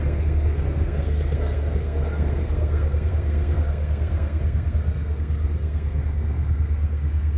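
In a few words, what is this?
train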